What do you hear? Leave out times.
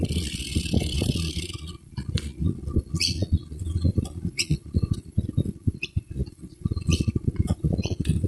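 Bicycle rolling over bumpy grass, with a steady run of low knocks and rattles through the handheld camera.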